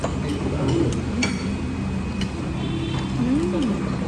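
Restaurant table sounds: a few clinks of dishes and cutlery, the loudest a sharp clink about one and a half seconds in, over a steady low hum of the dining room.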